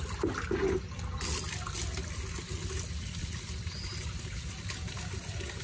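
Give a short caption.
Tap water pouring steadily into a plastic bucket while leafy greens are washed by hand, with splashing and sloshing.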